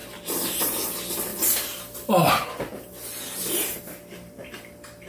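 A person slurping ramen noodles. About two seconds in comes a short, loud vocal sound that drops steeply in pitch, followed by chewing with soft mouth clicks.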